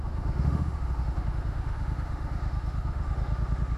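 Royal Enfield Continental GT 650's parallel-twin engine running steadily at low revs through a Red Rooster aftermarket exhaust as the bike rolls slowly, a deep, even exhaust note.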